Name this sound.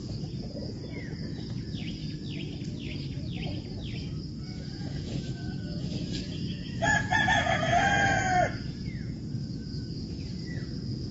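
rooster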